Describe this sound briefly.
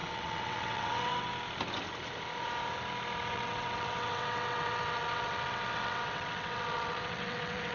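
John Deere 2038R compact tractor's three-cylinder diesel running under load as the front loader scrapes and spreads dirt, with a whining note that rises and falls and a few sharp knocks from the loader and bucket.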